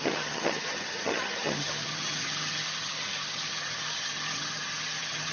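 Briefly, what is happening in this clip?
Steam hissing steadily from the standing Peppercorn A1 Pacific steam locomotive 60163 Tornado, over a steady low hum.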